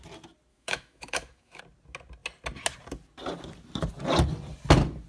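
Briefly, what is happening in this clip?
Plastic clicks and knocks as an OXO Good Grips kitchen scale is handled, turned over and set down.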